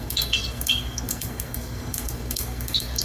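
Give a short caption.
Oil crackling with small irregular pops around a battered potato-and-pork patty shallow-frying in a wok over medium heat, with a steady low hum underneath.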